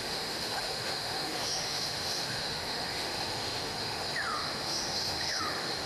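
Outdoor woodland ambience: a steady high insect drone with scattered short bird chirps, and two clean falling whistled calls about halfway through.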